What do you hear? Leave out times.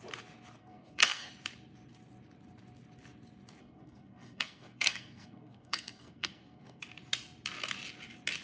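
Hands in thin plastic disposable gloves patting and pressing raw ground beef into a meatloaf.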